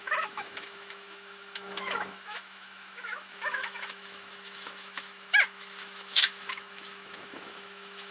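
Plastic packaging bags crinkling and rustling as they are handled, with short squeaks that slide in pitch and two sharp crackles about five and a half and six and a half seconds in, over a faint steady hum.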